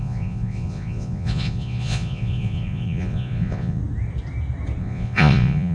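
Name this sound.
knocks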